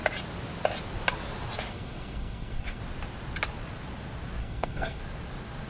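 An eating utensil clinking and scraping against a small metal camp cookware pot as someone eats from it: light, irregular clicks, about nine of them, unevenly spaced.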